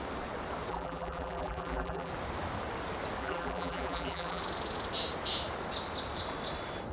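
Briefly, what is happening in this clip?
Steady rush of a shallow creek running over a small cascade.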